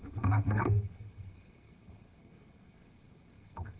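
A brief flurry of knocks and rattles on the plastic kayak, lasting about half a second, with a single faint click near the end, while a caught fish is handled aboard.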